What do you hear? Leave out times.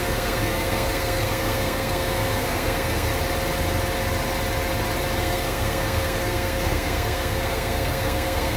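Heavy diesel machinery of a concrete mixer truck and a Schwing truck-mounted concrete pump running steadily while the mixer feeds concrete into the pump's hopper. There is a constant low rumble with a steady higher whine over it.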